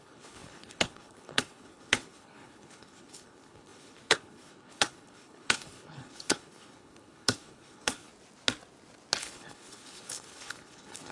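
Branches being chopped off a fallen tree: about eleven sharp chops, three close together, a short pause, then eight more at a steady pace, stopping about nine and a half seconds in. Softer rustling of branches follows.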